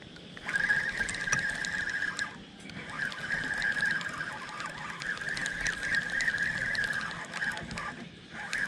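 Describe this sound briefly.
Spinning fishing reel being cranked.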